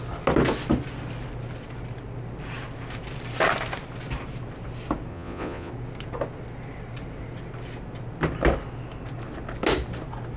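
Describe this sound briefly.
Scattered clicks, taps and rustles of hands handling and opening sealed trading-card boxes and a wrapped pack.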